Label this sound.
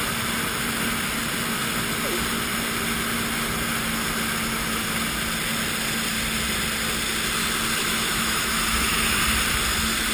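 jet ski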